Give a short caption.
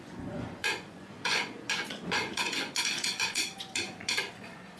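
Chopsticks clicking and scraping against bowls while noodles are eaten.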